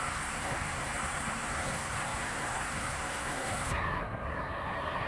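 Fountain jets in an ornamental pool splashing steadily, an even rush of falling water that turns duller about three and a half seconds in.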